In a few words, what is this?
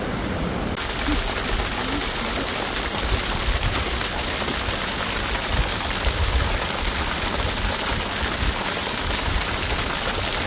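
stream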